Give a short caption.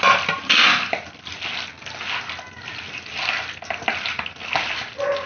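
Hand mixing raw chicken pieces with sliced onion, ginger paste and spices in a stainless steel bowl: wet squishing and rustling, the hand brushing the bowl.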